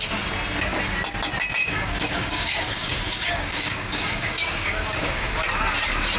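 Metal spatula scraping and clanking against a wok as noodles are stir-fried over a gas flame, with repeated irregular strikes over a steady sizzle.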